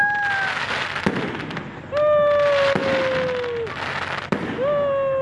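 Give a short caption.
Aerial fireworks going off.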